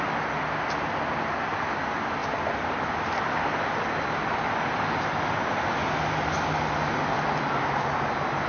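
Steady outdoor hum of distant road traffic, with a faint low drone under it and a few light ticks.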